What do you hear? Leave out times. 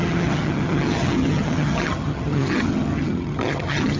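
Motocross bikes racing, their engines revving hard and falling back over and over as riders work the throttle through jumps and corners, with the pitch climbing and dropping repeatedly.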